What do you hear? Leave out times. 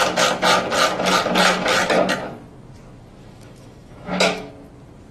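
Socket ratchet clicking rapidly in three long runs, with a short burst in between, as a half-inch socket backs out a mounting screw whose nut is held with needle-nose pliers.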